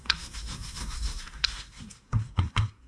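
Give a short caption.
A sponge dabbing and rubbing acrylic paint over torn masking tape on a wooden panel.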